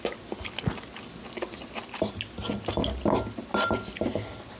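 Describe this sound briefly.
Scattered faint clicks, taps and knocks in a small quiet room, a few louder than the rest.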